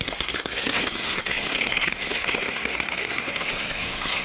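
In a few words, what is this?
ice skates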